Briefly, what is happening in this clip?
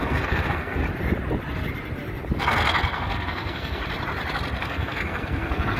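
Diesel locomotive running as it pulls a freight train slowly past.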